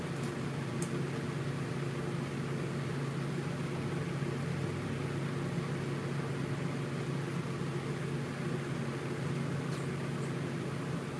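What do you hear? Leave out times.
Steady electric motor hum with a rushing noise over it, running at an even level.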